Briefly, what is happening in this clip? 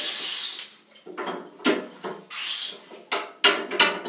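Pliers clinking and scraping on the brass fittings of a laundry-tub faucet as its supply connections are tightened, a string of short metallic clicks and rattles. Two short hissing rushes come through.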